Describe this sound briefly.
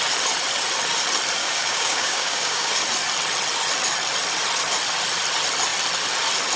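Angle grinder running steadily with a thin high whine, its disc grinding against the surface of a log that is spinning on a wood lathe.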